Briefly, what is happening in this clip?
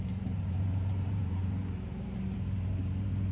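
Engine of grounds-maintenance machinery running steadily with a low, even hum. A faint fast ticking sits above it.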